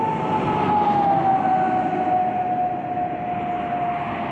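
Jet airliner's engines, a steady rushing noise with a whine that slowly drops in pitch over a few seconds.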